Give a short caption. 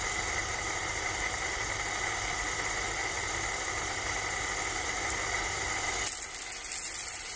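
Small electric motor whirring steadily as it drives a homemade miniature lentil-hulling machine through a string belt, with a high whine.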